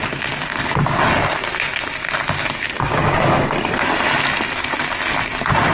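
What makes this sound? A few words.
gym chalk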